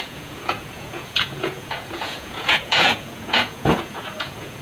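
Close-up chewing of fresh raw moringa leaves: faint, irregular soft crunches and wet mouth clicks, about two a second.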